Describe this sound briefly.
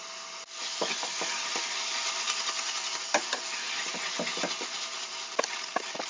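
Wooden spoon stirring grated carrots in a steel pot, knocking and scraping against the pot.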